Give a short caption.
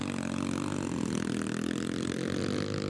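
Motoland XR 250 enduro dirt bike's single-cylinder 250 cc engine revving up and down repeatedly as it rides through deep mud.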